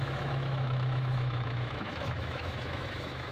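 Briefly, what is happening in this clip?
Belarus 510 tractor's diesel engine working under load as it climbs a steep dirt slope.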